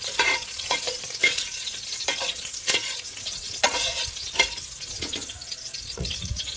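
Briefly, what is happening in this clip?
Garlic sizzling and crackling in hot oil in a stainless steel pot, with many small pops.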